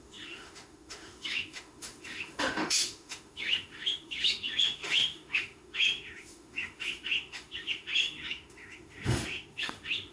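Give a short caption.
Pet budgerigars (parakeets) chirping: a busy, irregular stream of short, high chirps.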